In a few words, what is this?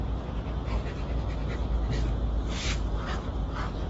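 dog grooming comb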